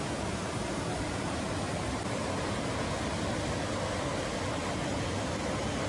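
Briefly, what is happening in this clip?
Small birds chirping, repeated short high notes, over the steady rush of a stream cascading over boulders.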